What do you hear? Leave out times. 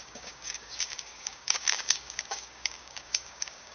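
Instant-coffee sachets rustling and crinkling in the hands.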